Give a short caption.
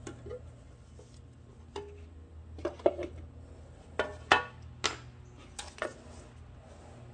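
Scattered clicks, taps and knocks of a stir stick and plastic mixing cups against a metal paint can as thick epoxy primer is scooped out and scraped into a cup.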